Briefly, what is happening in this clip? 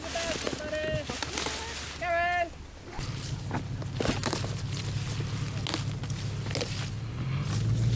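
Pepper plants rustling, with sharp snaps and clicks as bell peppers are pulled off their stems.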